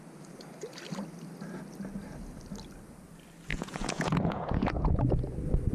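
Water splashing and sloshing around a camera held at the waterline as a large northern pike is lowered into the river and released. It starts faint, with small drips and ticks, then turns into loud splashing, knocks and rumbling from about four seconds in as the camera goes under the surface.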